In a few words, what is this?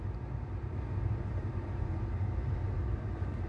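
background rumble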